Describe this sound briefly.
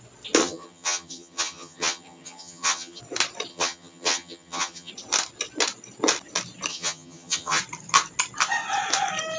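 Raw long-grain basmati rice being crunched between the teeth.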